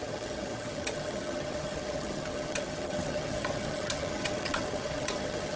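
Light, irregular clicks, about eight of them and bunched together near the end, over a steady hiss and a faint steady high tone.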